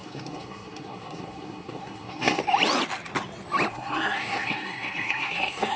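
Radio-controlled basher truck driving out of a rocky creek: a steady rush at first, then knocks and rattles of the chassis over rocks about halfway in, and a rising, wavering whine of its motor as the throttle works.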